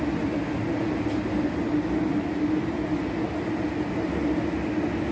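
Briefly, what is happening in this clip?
MTR M-Train (Metro-Cammell electric multiple unit) running, a steady rumble and hum of traction equipment and wheels heard from inside the carriage.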